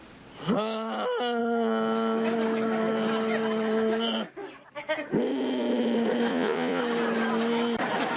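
A voice chanting two long, steady held tones going into a trance: the first lasts about three and a half seconds, and after a short break the second is held on through the end.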